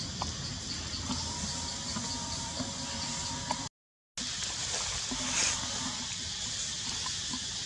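Steady outdoor ambience in tree canopy: a high hiss over a low rumble, with a few small clicks and, for a couple of seconds, a faint held tone. The sound drops out completely for about half a second midway.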